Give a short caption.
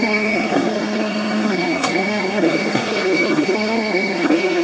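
Home-built 3D printer running a print, its motors whining and buzzing in a steady drone of tones as the print head moves back and forth.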